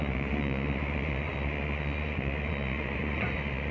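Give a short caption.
Concrete mixer truck's diesel engine running steadily as the truck maneuvers slowly on sand.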